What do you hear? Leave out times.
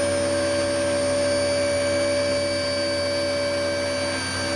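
Model PHM hydrofoil's waterjet propulsion running on a static test: a steady, high motor whine with its cooling blower, over the hiss of the jet spraying out of the stern.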